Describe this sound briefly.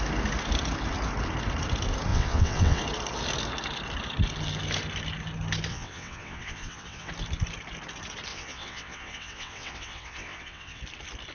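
A car engine running at low revs nearby, a steady low hum, with low rumble and a few thumps on the microphone.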